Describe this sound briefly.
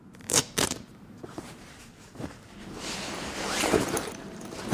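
A backpack being taken off and opened.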